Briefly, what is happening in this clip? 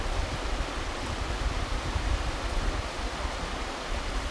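Steady rushing of the Virgin River, an even noise of flowing water.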